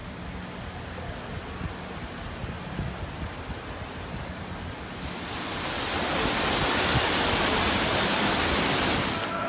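Steady rushing noise with a low rumble, swelling about halfway through into a louder, brighter hiss that cuts off suddenly just before the end.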